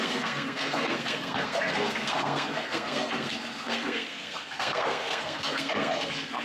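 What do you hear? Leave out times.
Soapy water sloshing and splashing in a plastic basin as a load of laundry is trodden underfoot and worked by hand, with continual irregular splashes and squelches of wet cloth.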